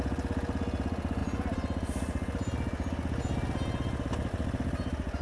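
Zongshen RX3's 250 cc single-cylinder engine running steadily at low revs, its firing pulses heard as a fast, even beat.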